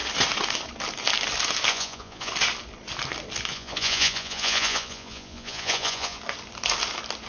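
Clear plastic packaging crinkling and rustling under hands as a plastic-wrapped diamond painting canvas and small plastic bags of drills are handled, with uneven crackles throughout.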